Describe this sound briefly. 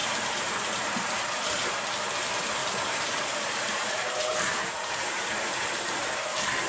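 Electric Eel Model C drain-cleaning machine running, its steel cable spinning in the stack-base drain pipe with a steady rattling whir.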